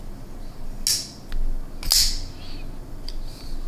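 Hinderer XM-18 3.5 flipper folding knife being flicked by hand: two sharp snaps of the blade about a second apart, the second louder, with a few fainter clicks from the knife being handled.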